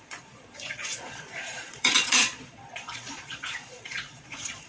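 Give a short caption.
Scattered light clicks and clinks of chopsticks, spoons and bowls at a meal table.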